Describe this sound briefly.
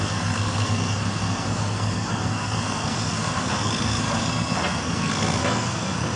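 Diesel engines of hydraulic excavators running steadily under load as they dig, with a low hum and a few short knocks.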